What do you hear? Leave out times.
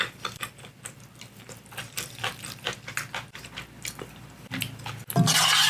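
Eating ramyeon noodles with chopsticks from a metal pot: chopsticks clicking against the pot and chewing.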